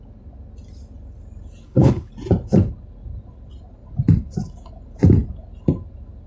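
A low, steady rumble with a cluster of about six sharp knocks and thuds in the middle, coming in quick pairs and singles over about four seconds.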